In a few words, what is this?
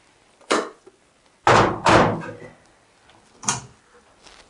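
electric kettle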